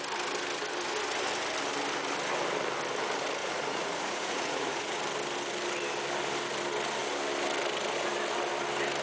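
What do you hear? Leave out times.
Helicopter flying low and close, its turbine engine and rotor making a steady, loud noise.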